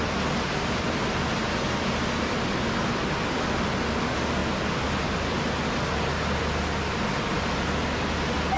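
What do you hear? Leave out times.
Steady low hum and hiss of a railway station platform beside a standing passenger train.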